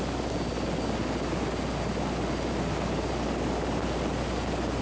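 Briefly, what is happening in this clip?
Sikorsky CH-54 Tarhe twin-turbine flying crane hovering with a sling load: a steady, even rushing noise of rotors and engines over a low hum.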